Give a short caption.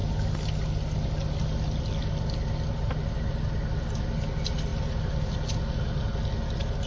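Fishing boat's engine running steadily with a low rumble, with water running into a plastic tub of live catch.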